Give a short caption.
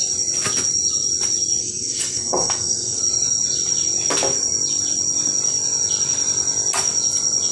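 Machete blade chopping at a bamboo pole.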